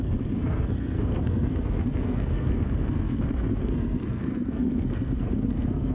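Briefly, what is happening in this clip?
Dirt bike engine running steadily under way over a gravel track.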